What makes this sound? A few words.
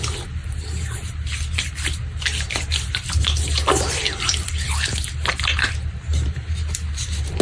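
gym chalk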